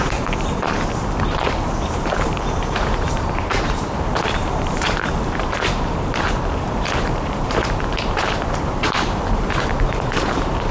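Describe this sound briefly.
Footsteps crunching on a gravel trail at a steady walking pace.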